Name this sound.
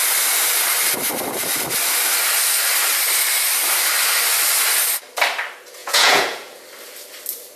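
hair dryer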